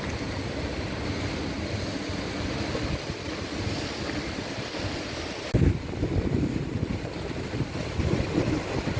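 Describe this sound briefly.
Floodwater rushing out through the raised spillway gates of a dam, a steady noise.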